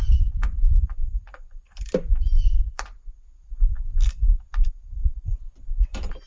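Scattered clicks and knocks of a small ratchet and hands working a coil pack's hold-down bolt and plastic connector on an engine, over a continuous low rumble.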